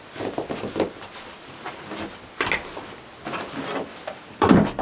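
Rustling and small clicks as the leather straps and buckles of a canvas backpack are handled, then a single loud thump about four and a half seconds in as the pack is set down on a wooden plank floor.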